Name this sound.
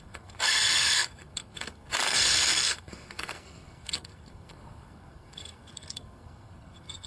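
impact driver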